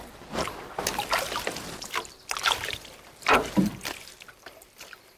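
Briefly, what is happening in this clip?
Water splashing and sloshing in short irregular bursts.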